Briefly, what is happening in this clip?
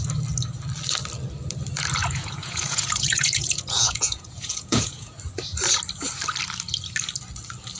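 Water splashing and dripping as hands stir, scoop and squeeze shredded cabbage in a plastic basin of washing water, in uneven bursts with small knocks against the basin.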